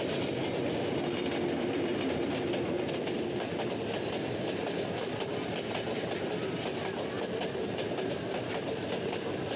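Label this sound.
passenger train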